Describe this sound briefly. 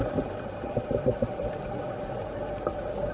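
Underwater ambience picked up by a camera in its housing.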